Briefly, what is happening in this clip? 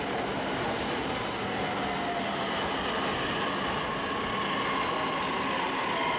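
Electric limited-express train arriving at a station platform and slowing: steady running rumble with a low hum, and a whine that falls in pitch as it brakes.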